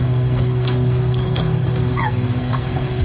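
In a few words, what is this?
puppy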